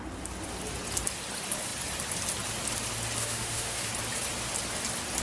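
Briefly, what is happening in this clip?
Steady rain, a dense hiss scattered with the ticks of single drops.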